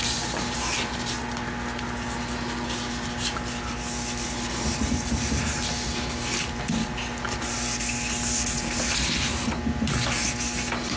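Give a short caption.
Folded wet sandpaper rubbed back and forth over the wet, soapy varnish of a wooden half-hull model: faint scrubbing strokes in runs, with scattered small ticks.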